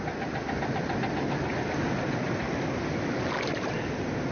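Steady rushing of a fast-flowing river's water, with a short, louder sound about three and a half seconds in.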